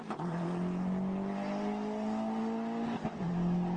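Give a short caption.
Mitsubishi 4G63 four-cylinder engine pulling hard down a drag strip, its pitch climbing and dropping at each gear change.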